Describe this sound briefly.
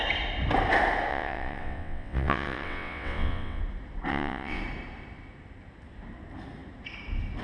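A squash rally.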